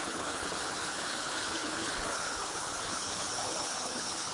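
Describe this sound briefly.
Waterfall.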